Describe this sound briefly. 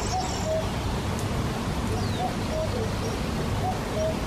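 Outdoor rural ambience.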